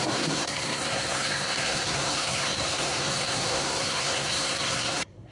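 Shower running: a steady, loud hiss of water spray, with a short whine at the start as the water comes on, cut off abruptly about four and a half seconds in.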